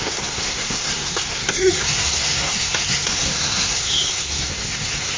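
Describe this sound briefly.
Onions sizzling in hot oil in a wok, with a wooden spatula scraping and tapping the pan now and then.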